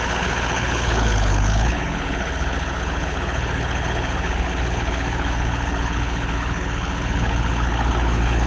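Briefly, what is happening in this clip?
John Deere 4320 compact tractor's three-cylinder diesel engine running steadily at idle.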